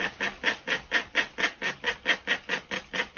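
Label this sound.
nitro engine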